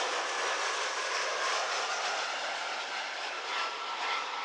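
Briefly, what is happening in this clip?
Airbus A320-family twin-jet airliner on landing approach, its engines making a steady jet noise with a high whine that slowly falls in pitch.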